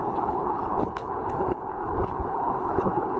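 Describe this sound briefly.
Steady, muffled rushing of water picked up by an underwater camera in shallow sea water.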